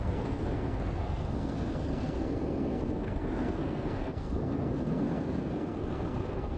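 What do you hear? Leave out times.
Snowboard sliding and carving over groomed, corduroy snow: a steady, loud scraping rush that swells and eases with the turns, mixed with wind rushing past the board-mounted or body-worn camera's microphone.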